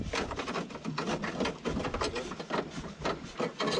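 Rapid, irregular small knocks and clicks of objects being handled, with no steady engine or wind noise under them.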